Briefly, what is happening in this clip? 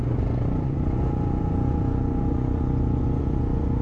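Single-cylinder Honda ATV engine running under way on a trail, the throttle varying.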